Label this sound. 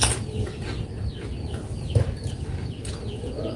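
bird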